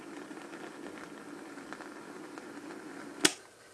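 Perpetuum Ebner Teenager record player playing a record: a steady hissy sound with faint crackles. A sharp click comes about three and a half seconds in, and after it the sound drops away to a low hiss.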